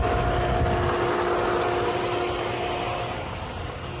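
Pool pump motor running at the equipment pad with a steady mechanical hum over a low rumble, growing fainter toward the end. A couple of brief knocks come right at the start.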